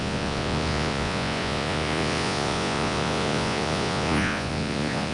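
Steady rushing noise of flowing river water.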